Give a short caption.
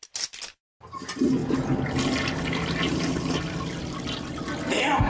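A toilet flushing.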